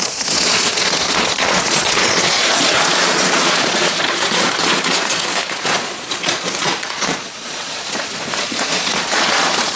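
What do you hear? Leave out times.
Newsprint masking paper being peeled off a painting and crumpled, a dense crinkling and crackling rustle with short pauses.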